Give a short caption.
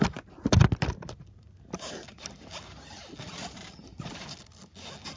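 Someone jumping on a trampoline with a handheld phone.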